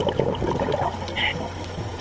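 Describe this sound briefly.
Underwater sound of a scuba diver's exhaled bubbles rushing and gurgling from the regulator in two long stretches, with a steady low hum underneath.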